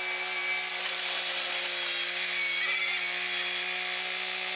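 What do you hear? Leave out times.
Kubota compact tractor's diesel engine running, its pitch wavering as the backhoe is worked, with a few sharp knocks.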